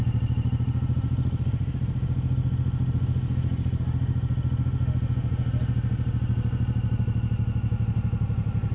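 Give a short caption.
Motorcycle engine running at a steady low note, heard from on the bike.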